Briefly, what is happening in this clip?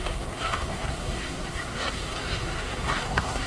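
Colored pencil scratching on watercolor paper in short shading strokes, with a few soft gliding vocal sounds.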